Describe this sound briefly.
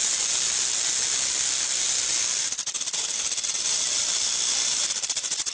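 A rattlesnake buzzing its tail rattle: a continuous dry, high-pitched hissing rattle.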